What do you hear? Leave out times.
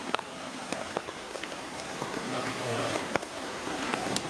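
Steady rain falling on rainforest foliage, an even hiss with scattered sharp clicks of drops.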